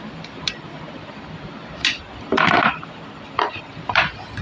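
Vivo Y33s cardboard phone box being handled and opened on a desk: a few scattered taps, knocks and scrapes, the loudest about two and a half seconds in.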